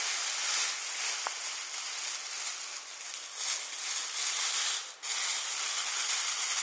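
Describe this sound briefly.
Thin plastic bag crinkling and rustling as a load of small wrapped Frooties candies is tipped out of it, the candy wrappers rustling against one another as they spill and are spread by hand.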